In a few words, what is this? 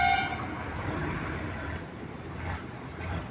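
horn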